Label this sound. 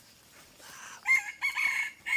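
rooster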